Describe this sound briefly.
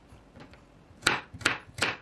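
Kitchen knife chopping raw pumpkin on a wooden cutting board.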